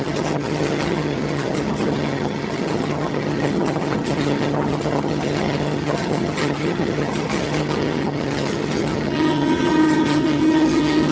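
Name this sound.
freight train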